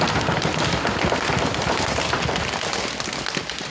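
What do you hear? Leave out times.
An audience making a body-percussion rainstorm: a dense low rumble of many people stamping their feet and slapping their legs.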